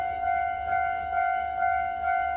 In the railway level crossing, Train traveling through, The weather is very hot
Zoom H6 MS+Rode NT4